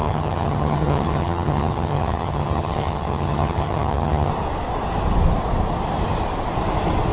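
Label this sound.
train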